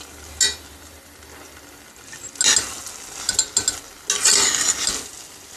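A spoon stirring a thick lentil and bulgur mixture in a stainless steel pot, scraping and knocking against the pot. There is a stroke about half a second in, another around two and a half seconds in, and a quick run of scrapes near the end.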